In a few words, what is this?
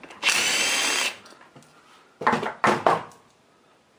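power driver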